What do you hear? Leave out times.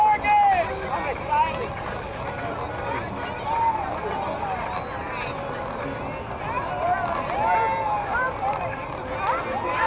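Voices of a roadside crowd, many people talking and calling out at once with no single clear speaker, over the steady low noise of a slow-moving vehicle.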